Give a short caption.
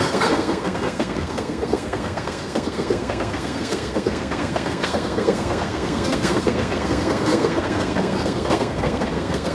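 Freight train of covered hopper cars and tank cars rolling past, a steady rumble with steel wheels clicking and clanking over the rail joints.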